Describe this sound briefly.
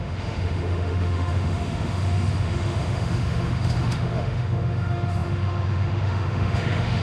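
Toyota Land Cruiser safari vehicle's engine running, heard from inside the cabin as a steady low drone, with faint voices underneath.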